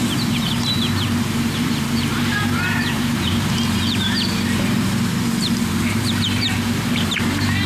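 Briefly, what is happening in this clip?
Six-week-old chicks cheeping and peeping in many short, high chirps, over a steady low hum.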